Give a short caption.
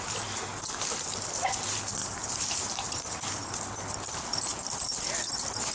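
Dogs playing, giving a few brief yelps and whines.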